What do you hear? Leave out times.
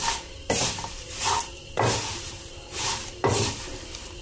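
Wooden spatula stirring dry, crisp paper avalakki (thin poha) with its tempering in a non-stick kadai.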